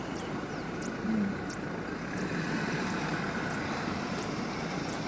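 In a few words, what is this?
ambient rumble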